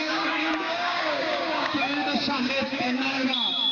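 A man talking continuously in Punjabi, a match commentary, over crowd noise. A brief high, steady tone sounds near the end.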